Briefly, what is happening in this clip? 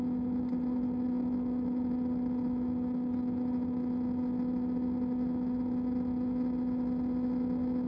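Steady cabin drone of a jet airliner in flight, a constant engine hum with a strong low steady tone.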